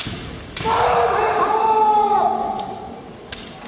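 Two sharp knocks from a kendo attack, bamboo shinai striking with a foot stamp on the wooden floor, followed at once by a loud drawn-out kiai shout lasting about two seconds, its pitch wavering. Two lighter knocks come near the end.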